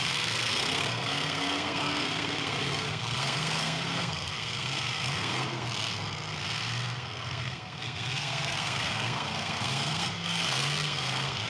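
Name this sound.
car engine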